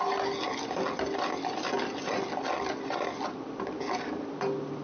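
Metal spoon stirring melted garlic butter in a stainless steel saucepan, scraping and clinking against the pan at about two strokes a second.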